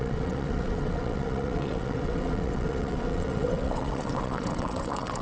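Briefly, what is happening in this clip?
Scattered knocks and clatters of things being moved about while searching an under-counter storage drawer.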